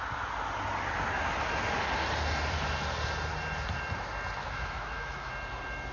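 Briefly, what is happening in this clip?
Road traffic rushes past.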